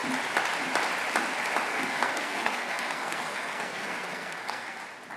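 Audience applauding, loud at first and slowly fading away towards the end.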